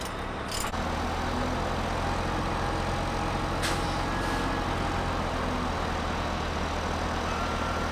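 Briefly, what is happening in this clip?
Diesel engine of a rough-terrain container handler running under load as its boom lifts a helicopter fuselage.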